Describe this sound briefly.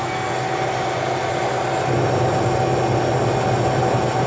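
GE H80 turboprop engine of a DHC-3 Turbine Otter floatplane running steadily as the plane taxis on the water, heard from inside the cockpit.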